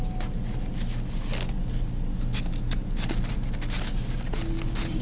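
Paper being handled: rolled paper tubes of a homemade toy shotgun rustling and crinkling, with many short, irregular clicks and scrapes.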